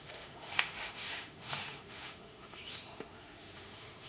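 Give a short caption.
Hand kneading and squeezing wet flour fish-bait dough against a steel plate: scattered soft squelches and scrapes.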